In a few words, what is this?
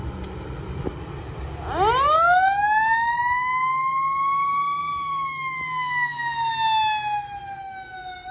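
siren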